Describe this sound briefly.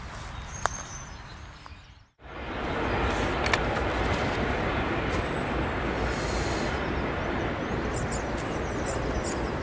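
Outdoor ambience with small birds chirping over a steady rushing background.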